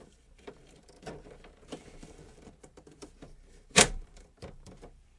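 Small clicks and rustles of a folding hobby spray booth being handled and fitted together, with one sharp knock about three and a half seconds in.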